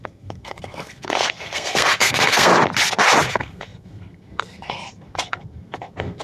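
Automatic tunnel car wash working over the car, heard from inside the cabin. A loud hissing rush of water and washing equipment starts about a second in and lasts about two seconds, then gives way to scattered light taps and ticks on the car.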